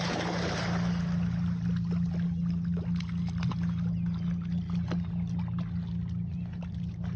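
A dachshund splashes into lake water at the start, with spray for about a second, then swims off. A loud, steady low hum runs under it all.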